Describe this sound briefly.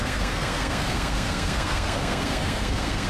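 Steady outdoor city noise: an even rushing hiss over a low rumble of road traffic.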